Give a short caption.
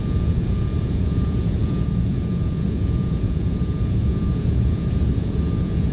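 Cabin noise of an Embraer 190 in flight, heard from a seat by the wing: a loud, steady, deep rumble of its turbofan engines and rushing air, with a faint thin steady whine above it.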